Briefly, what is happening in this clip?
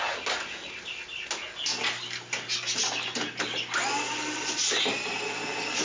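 Cordless power screwdrivers backing screws out of a TV's plastic back cover.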